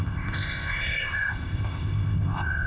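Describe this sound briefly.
Kitten meowing repeatedly.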